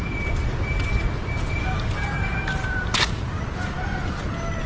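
Roosters crowing faintly, several long drawn-out calls overlapping one another, over a steady low rumble, with one sharp click about three seconds in.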